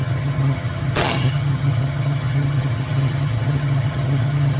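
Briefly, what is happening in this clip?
Steady low machine hum.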